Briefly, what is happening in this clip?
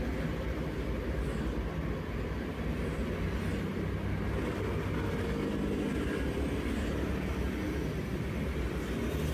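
Steady low engine and road noise inside the cabin of a moving Daihatsu Terios.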